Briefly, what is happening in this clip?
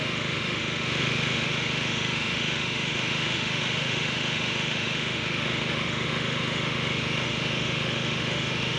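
A water pump's engine running steadily with an even, unchanging hum, feeding water down the hose into a hand-turned well-boring pipe.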